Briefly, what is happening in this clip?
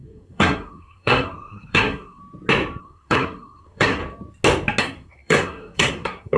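Hand forging in a blacksmith's shop: hammers beating red-hot iron held with tongs on an anvil, each blow ringing briefly.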